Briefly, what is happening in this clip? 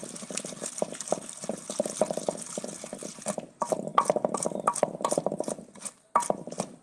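Long wooden pestle pounding and grinding a wet mint, green chilli and onion chutney in a terracotta clay pot, to make the chutney.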